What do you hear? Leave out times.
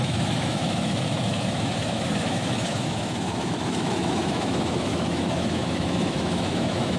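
Kubota DC-105X combine harvester running while harvesting rice: its diesel engine and threshing machinery make a steady, loud mechanical din that stays even throughout.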